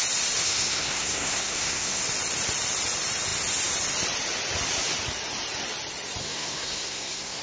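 Compressed air hissing out of an air-compressor blow gun aimed at a fidget spinner: one loud, steady blast that starts and cuts off abruptly, easing off slightly in its second half.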